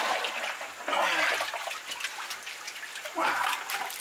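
Muddy floodwater sloshing and gurgling as a plastic bucket is dipped and filled by hand to bail out a flooded pit, with a brief louder knock near the end.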